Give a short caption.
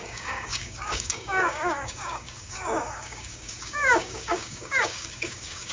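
Two-day-old newborn puppies squeaking and whimpering as they nurse: short, high squeaks coming in scattered clusters.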